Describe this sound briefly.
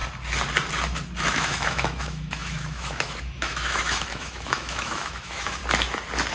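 Crumpled brown kraft packing paper rustling and crinkling as it is handled and pulled open from around glassware.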